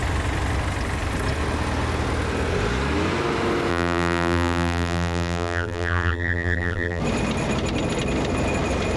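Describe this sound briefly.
Vermeer BC1000XL wood chipper's engine running, its speed rising and falling several times.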